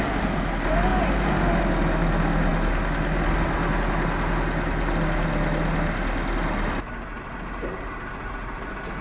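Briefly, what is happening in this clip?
Massey Ferguson 385 tractor's diesel engine running steadily while its front loader works.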